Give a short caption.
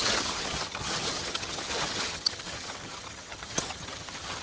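Rustling of a tarp groundsheet and a foam sit pad as a person shifts, sets the pad down and lies back on them, coming in uneven swells, with a few sharp clicks.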